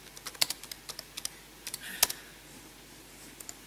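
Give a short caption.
Typing on a computer keyboard.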